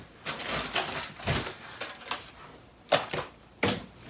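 Rummaging sounds of objects being moved about in a search for crayons: a stretch of soft shuffling and rustling, then two sharp knocks near the end.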